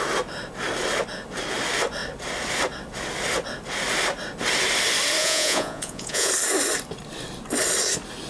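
A person slurping instant ramyeon noodles from a pot. It starts as a quick run of short sucking slurps about two a second, then turns into several longer, louder slurps.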